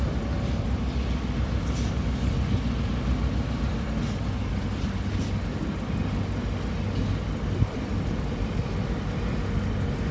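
Diesel locomotive of a slow-moving freight train approaching, a steady low engine rumble.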